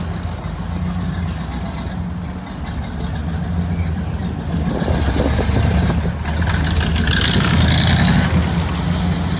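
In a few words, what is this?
car engine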